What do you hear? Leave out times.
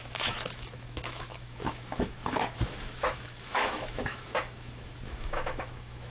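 2020-21 Panini Absolute Basketball card packs being handled and torn open: the wrappers crinkle and tear, and the cards are shuffled and set down. It makes a continuous run of sharp crackles and clicks.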